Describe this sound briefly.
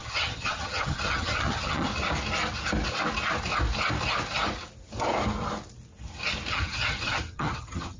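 A thick bsissa paste being mixed in a wooden bowl by hand and with a spoon.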